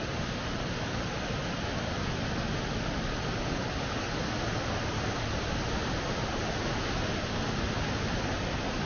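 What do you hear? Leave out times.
Creek water spilling over a low weir onto rocks.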